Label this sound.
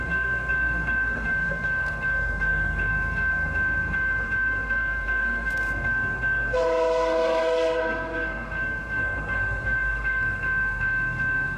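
train horn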